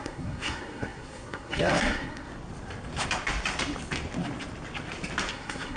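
Alapaha Blue Blood Bulldog puppies playing and tussling on blankets: scuffling, small scattered clicks and soft puppy noises, with one louder short, noisy burst about one and a half seconds in.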